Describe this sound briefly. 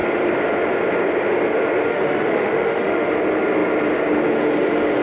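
FPEC vacuum paddle blender running on test: a steady machinery drone from its drive motor and vacuum pump while the trough is held under vacuum.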